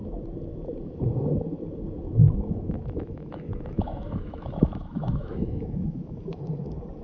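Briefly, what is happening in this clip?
Underwater sound picked up by a camera below the surface.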